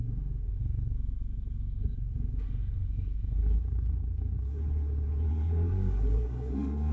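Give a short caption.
Exhaust of a software-tuned VW Golf 7 GTI's turbocharged 2.0-litre four-cylinder, heard at the tailpipe: revved in short bursts several times while standing, settling to idle.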